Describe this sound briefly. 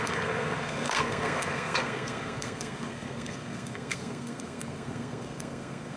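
Hands handling the small parts of a Shackman 102 Polaroid camera's shutter mechanism: scattered small clicks and taps.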